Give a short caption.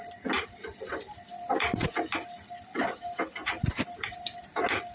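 Irregular clicks and knocks from a perforated metal sev sieve (sev jhara) shifting and tapping against the rim of a steel kadhai as besan dough is rubbed through it by hand, with a few louder knocks. Under them is a faint steady hiss of the dough strands frying in hot oil.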